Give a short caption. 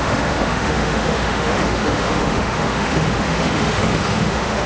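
Tractor-driven Bauer MTX slurry mixer running, with the slurry churning and surging as a steady heavy rushing over the tractor engine's drone.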